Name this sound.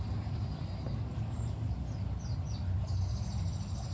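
ambient noise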